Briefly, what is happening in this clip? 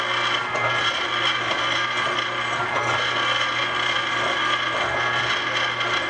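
Electric meat grinder motor driving a meat cuber (tenderizer) attachment, running with a steady hum and whine while pieces of deer backstrap are fed through its blades.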